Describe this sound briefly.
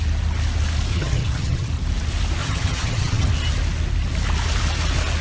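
Water rushing and splashing along a moving sailing yacht's hull at the bow, over a steady low drone.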